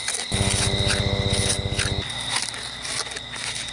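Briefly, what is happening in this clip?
A hand trowel scraping and digging into soil in irregular scrapes and clicks, over a steady high trill of crickets.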